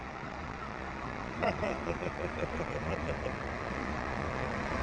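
Steady rush of water pouring off the ends of the water slides and spilling across the runout, growing slightly louder. About one and a half seconds in, a quick run of short voice sounds cuts through it for a second or two.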